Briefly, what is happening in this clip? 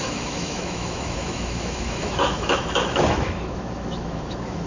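Inside a Keisei 3500-series commuter car standing at a station.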